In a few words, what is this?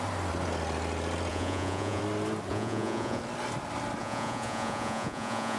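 car engine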